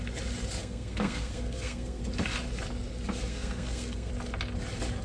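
Sesame seeds, chile seeds and nuts toasting in a frying pan: faint scattered crackling with a few soft clicks, over a steady low hum.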